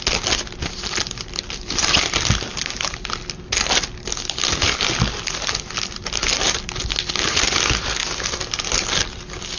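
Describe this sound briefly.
Foil wrappers of 2016 Platinum baseball card packs being torn open and crinkled by hand: a continuous, irregular crackling and rustling of stiff foil.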